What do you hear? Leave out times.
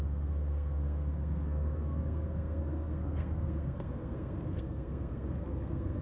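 Car driving on a highway, heard from inside the cabin: a steady low rumble of road and engine noise.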